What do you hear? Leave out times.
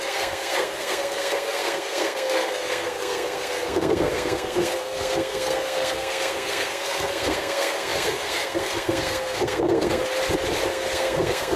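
Vestas V126 wind turbine running in a gale: a steady whine that wavers slightly in pitch over the rush of strong wind.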